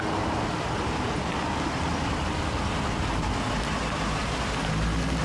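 Steady outdoor road-traffic noise, a low rumble of vehicles, swelling briefly near the end.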